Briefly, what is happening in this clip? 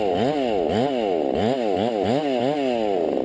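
Walkerized (modified) Husqvarna 390 XP two-stroke chainsaw bucking an arbutus log.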